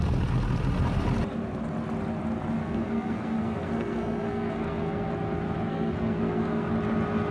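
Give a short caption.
Outboard-powered runabouts running at speed over the water, a steady engine drone of several tones.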